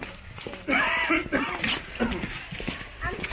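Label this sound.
footsteps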